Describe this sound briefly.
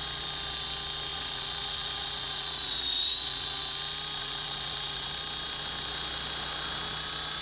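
RC model Hughes 300 helicopter in flight, heard from on board.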